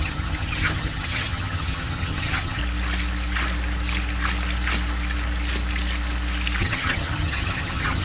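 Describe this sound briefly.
Water in a backyard spa trickling and lapping, with light splashes as raccoons wade and drink, over a steady low hum.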